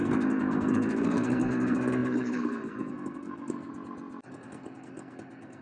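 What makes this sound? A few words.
snowmobile engine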